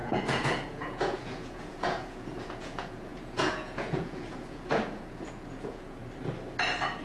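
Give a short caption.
Irregular sharp clacks and clicks of hard objects knocking together, a dozen or more spread unevenly, with a few quick flurries, over faint voices in the room.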